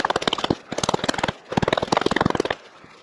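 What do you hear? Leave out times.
Small hatchet chopping into a wooden mallet blank on a stump.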